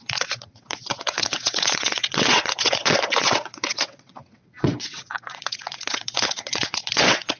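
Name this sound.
foil wrapper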